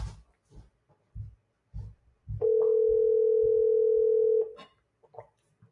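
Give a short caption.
North American ringback tone of an outgoing phone call playing through a smartphone's speaker.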